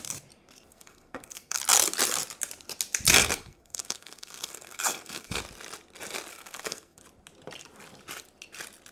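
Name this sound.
tape peeling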